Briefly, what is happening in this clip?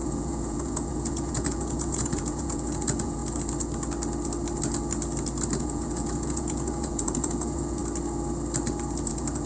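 Fast, irregular typing on a Royal Kludge RK71 mechanical keyboard with red linear switches: a dense run of key clacks over a steady background hum.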